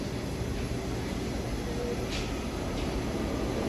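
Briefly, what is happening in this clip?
R62A subway train pulling out of a station.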